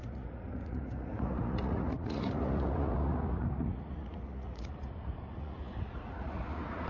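Road traffic passing: a steady rushing noise with a low rumble that swells and fades twice, as vehicles go by. A few sharp clicks sound over it.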